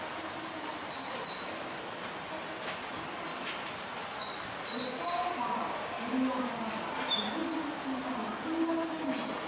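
Small birds chirping in quick high trills that step down in pitch, in bursts every few seconds. Faint distant voices run underneath.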